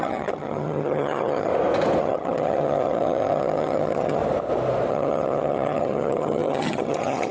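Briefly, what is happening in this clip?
Skateboard wheels rolling over concrete, a steady rolling noise broken by scattered clicks and knocks as the wheels cross cracks and seams.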